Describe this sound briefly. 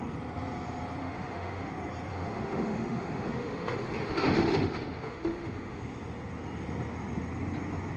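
Tata Hitachi crawler excavator's diesel engine running steadily under hydraulic load, with several loud crashes of broken rock as the bucket dumps into the steel body of a dump truck and digs into the rock pile.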